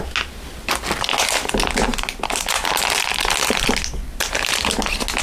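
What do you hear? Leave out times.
Plastic food packaging crinkling and tearing as a kimbap package is ripped open and emptied.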